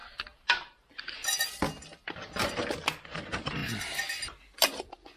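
Clinks, knocks and rattles of hard objects being handled and moved about on a cluttered wooden shelf.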